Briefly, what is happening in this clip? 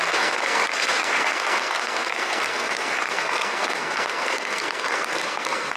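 Audience applauding.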